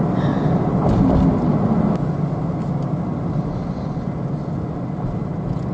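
Pickup truck running down a paved road, heard from inside the cab: a steady low engine hum with tyre and road noise. The sound eases off a little about two seconds in as the truck slows toward an intersection.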